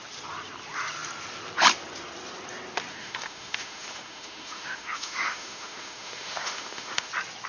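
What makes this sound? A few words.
dog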